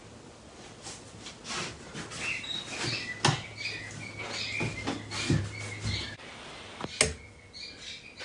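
Mostly quiet, with faint high chirps scattered throughout, and a wall light switch clicking off sharply about six and a half seconds in.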